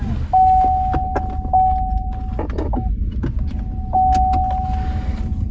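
A chime of one steady pitch dings three times, each note starting sharply and ringing on as it fades, with faint clicks between.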